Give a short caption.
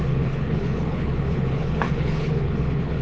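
Steady low hum.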